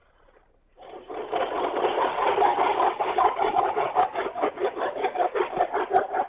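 Hand saw cutting across a thin wooden stick with quick, steady back-and-forth strokes, starting about half a second in and stopping right at the end.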